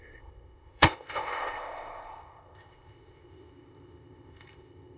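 A single pistol shot from a handgun fitted in a Roni carbine conversion kit, about a second in, followed by a long echo that dies away over the next second or two.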